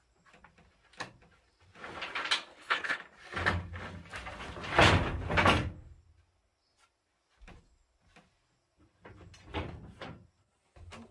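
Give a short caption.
Irregular wooden knocking and clattering as boards and wooden strips are handled and set down.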